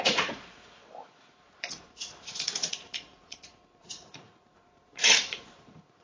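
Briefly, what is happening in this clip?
Irregular clusters of short clicks and light metallic rattles as the Ender 3 Pro's bed carriage plate and its small hardware are handled and adjusted.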